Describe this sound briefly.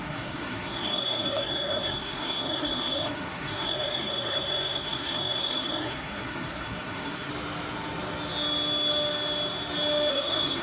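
Four-head CNC router running on a wooden panel: a steady low machine hum throughout.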